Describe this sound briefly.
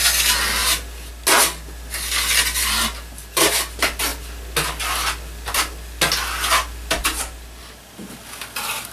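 Steel drywall knife scraping and spreading joint compound over metal corner bead in irregular strokes.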